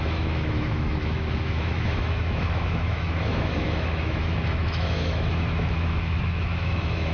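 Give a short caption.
Off-road vehicle's engine running under way at mostly steady revs over a steady hiss. The revs ease off and pick up a few times.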